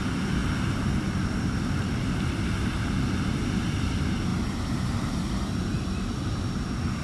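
Steady low rumble of distant engine noise, with a faint, steady high tone above it.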